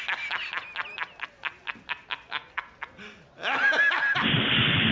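A man laughing hard in quick staccato bursts, about six a second. Near four seconds it breaks into a higher, wavering squeal, and a louder, rougher stretch follows near the end.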